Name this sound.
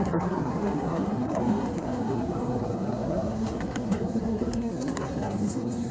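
vehicle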